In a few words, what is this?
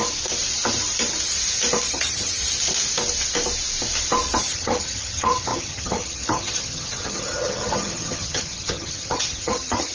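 frying onions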